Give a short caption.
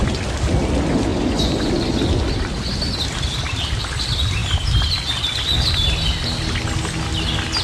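Wind buffeting the microphone as a heavy, unsteady low rumble.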